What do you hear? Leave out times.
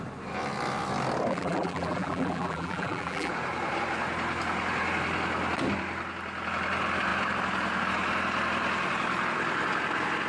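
FSO Polonez Caro 1.6 GLI's four-cylinder OHV engine idling steadily.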